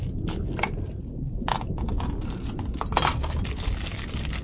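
A hard plastic capsule being twisted and handled with a few sharp clicks and knocks, then a clear plastic bag of small puzzle pieces crinkling in the hands in the last second or so.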